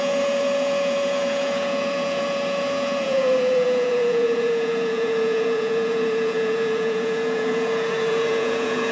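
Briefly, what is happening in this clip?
Hoover PurePower 1500-watt upright vacuum cleaner running, its motor giving a steady high whine.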